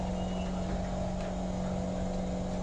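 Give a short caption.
Singapore MRT train running: a steady hum with a low rumble.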